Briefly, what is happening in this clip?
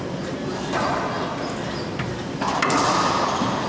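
Racquetball rally on an enclosed court.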